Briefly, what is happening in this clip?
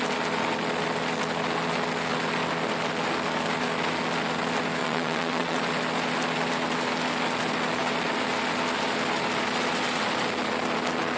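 Open-cockpit light aircraft in flight: engine and propeller running steadily, with a strong rush of wind over the microphone.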